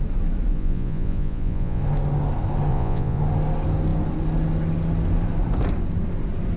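Stock NB2 Mazda Miata's 1.8-litre four-cylinder engine pulling under load at track speed, heard from inside the cabin over a steady low rumble; the engine note rises gradually through a gear.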